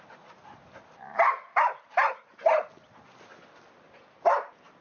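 A dog barking during rough play with another dog: four short barks in quick succession, then one more near the end.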